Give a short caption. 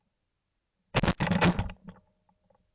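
A swelling rush of noise from a large flock of ducks lifting off the marsh.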